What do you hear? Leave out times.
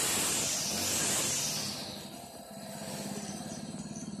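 Brush cutter engine idling.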